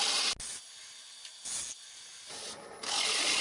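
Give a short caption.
Bowl gouge shearing very fine shavings off a green fruit-wood bowl spinning on a lathe, in a light finishing cut. It makes a hissing shave in several passes.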